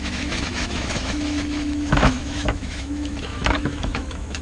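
Crumpled paper towel rustling as excess epoxy is wiped off the repaired wing surface, followed by a few sharp clicks and taps of small tools being handled, about two seconds in and near the end.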